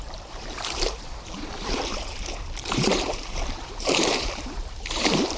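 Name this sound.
waves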